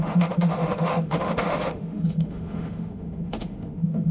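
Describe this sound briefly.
3D-printed plastic parts clicking and scraping as pillars are pushed onto friction-fit pegs in the enclosure's base: several sharp taps spread through.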